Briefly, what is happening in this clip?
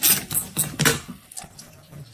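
Screwdriver turning small screws into the metal cover plate of an angle-grinder chainsaw attachment: a run of irregular light clicks and ticks.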